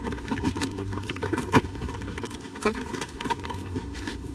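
Light clicks and scrapes of a plastic measuring cup being handled, with a sharper click about two seconds in and another near three seconds, over a faint steady hum.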